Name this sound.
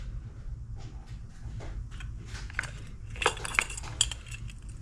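earbud case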